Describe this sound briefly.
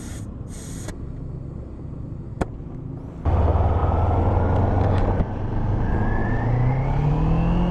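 A few short hisses of an air hose at a tyre valve.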